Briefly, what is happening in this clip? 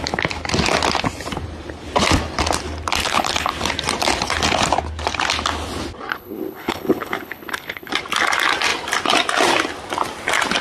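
Clear plastic packaging bags crinkling and rustling in irregular bursts as clip-on handlebar clamps and small parts are handled and pulled out of them.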